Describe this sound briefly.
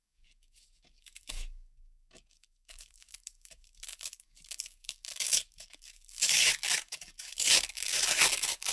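Velcro hook-and-loop strips and round patches being peeled apart in four separate rips.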